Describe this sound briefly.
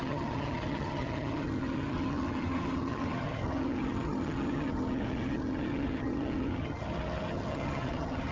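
Suzuki DR-Z400E single-cylinder four-stroke dirt bike engine running under way, heard from on the bike; its note drops and climbs again a few times.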